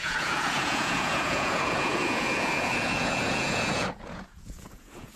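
Eskimo E40 electric ice auger drilling through lake ice: a loud, steady motor whine over the grinding of the blades, which cuts off suddenly about three and a half seconds in. Quieter irregular knocks and scraping follow as the auger comes up out of the hole.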